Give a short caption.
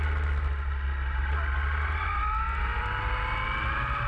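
Motorcycle engine slowing.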